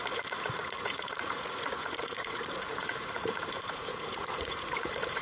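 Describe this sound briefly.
Underwater sound on a coral reef, heard through a camera under water: a constant dense crackle of tiny clicks over a faint watery hiss, with faint steady tones underneath.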